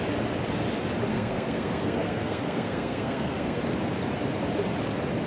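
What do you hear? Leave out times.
Steady rushing of water pouring through a dam's open floodgates and the fast current below it, mixed with wind on the microphone.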